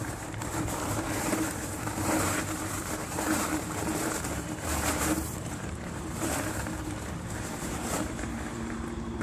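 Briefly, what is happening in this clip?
InMotion V8 electric unicycle riding over fine gravel: the tyre crunching and crackling on the loose stones, with a steady hum from the hub motor underneath.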